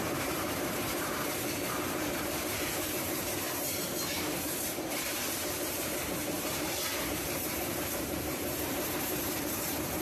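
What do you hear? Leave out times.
High-pressure washer jet spraying water onto a motorcycle's wheels and bodywork: a steady hiss of spray over the continuous hum of the washer's pump.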